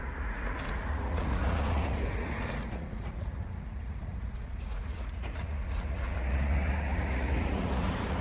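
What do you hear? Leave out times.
Labored, heavy breathing in long slow swells from a rider pushing a mountain bike up a steep dirt trail, over a low wind rumble on the camera microphone.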